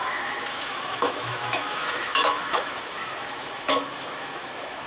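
Chopped onion and tomato sizzling in hot oil in a pot while a metal spoon stirs them, the spoon knocking against the pot about four times.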